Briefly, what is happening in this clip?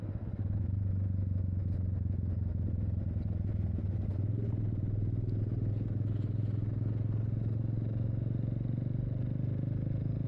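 Motorcycle engine running steadily under way.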